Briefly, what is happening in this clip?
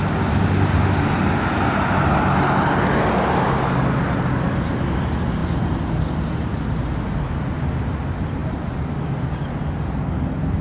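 Road traffic passing.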